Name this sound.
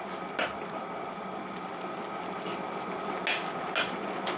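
cooking pot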